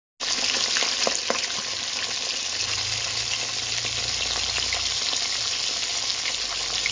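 Mangur catfish frying in hot oil in an iron kadhai: a steady sizzling hiss with scattered pops. The sound drops out completely for a moment just after the start.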